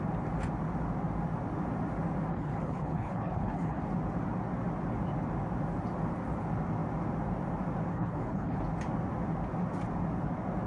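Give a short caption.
Cabin noise in a Boeing 777-300 climbing after take-off: the Rolls-Royce Trent 800 turbofans running steadily at climb power, with a low hum under a rush of airflow, heard from inside the cabin.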